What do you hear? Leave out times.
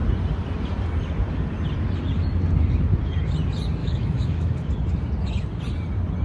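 A flock of small birds chirping and calling, many short calls scattered throughout, over a steady low background rumble.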